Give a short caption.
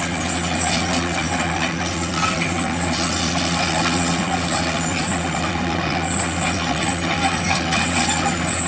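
Komatsu D41PX crawler bulldozer's diesel engine running steadily under load while its blade pushes crushed stone, with a dense stream of small clanks and knocks from the tracks and rocks.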